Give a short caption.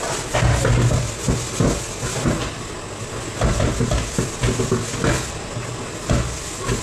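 Stainless steel pot being scrubbed by hand with a sponge in a stainless steel sink.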